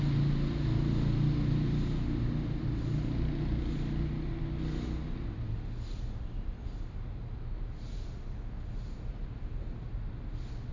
瑞安公園, Rui’an St., Da’an Dist. - Morning in the park
Morning in the park